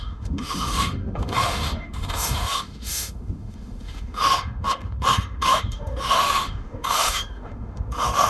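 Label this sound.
scraping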